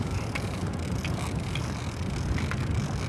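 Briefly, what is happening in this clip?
Steady low rumble of a fishing boat's outboard motor, with wind buffeting the microphone and choppy water against the hull, and a few short sharp knocks.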